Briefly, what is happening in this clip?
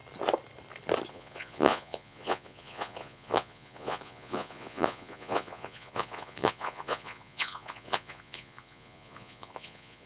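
Close-miked chewing of crisp black wood ear fungus.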